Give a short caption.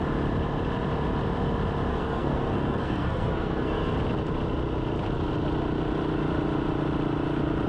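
Motorcycle engine running steadily while riding.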